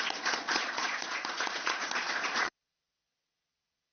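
A small audience clapping, dense irregular hand claps that cut off abruptly about two and a half seconds in, leaving dead silence as the audio feed ends.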